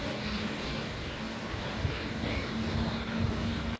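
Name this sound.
ambient noise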